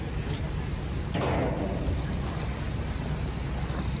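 A single sharp, loud strike about one and a half seconds in, from a firefighter's hand tool hitting the roof during vertical ventilation. Under it runs a steady low rumble of fire engines running.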